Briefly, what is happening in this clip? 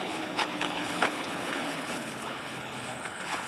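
Potting mix poured from a bag into a plastic pot and pressed down by gloved hands: soil pattering.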